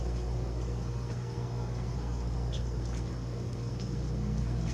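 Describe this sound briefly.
A steady low hum, with faint irregular clicks and ticks scattered throughout, from raccoons pawing at a hanging metal tube bird feeder.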